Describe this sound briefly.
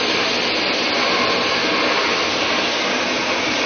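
Handheld hair dryer blowing on hair.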